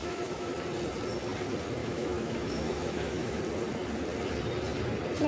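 Chopped green chillies frying in a little hot oil in a steel wok, a steady sizzling hiss.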